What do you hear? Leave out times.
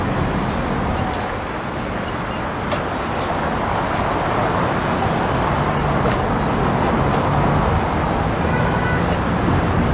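City street traffic: cars and vans passing through an intersection, a steady wash of engine and tyre noise.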